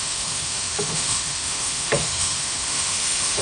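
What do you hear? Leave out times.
Shredded chicken, carrots and celery sizzling in a nonstick wok while a wooden spatula stirs and scrapes through them.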